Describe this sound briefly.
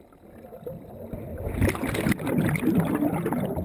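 Scuba diver breathing through a regulator underwater.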